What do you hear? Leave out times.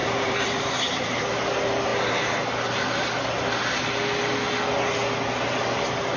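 Vertical milling machine running steadily as it mills material out of the inside of a rifle buttstock, a constant machine noise with a held hum.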